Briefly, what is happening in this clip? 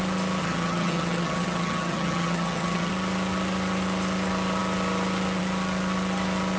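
Gasoline inflator fan driven by a Honda single-cylinder four-stroke engine, running steadily at full throttle with an even, constant drone. It is blowing cold air into a hot-air balloon envelope during cold inflation.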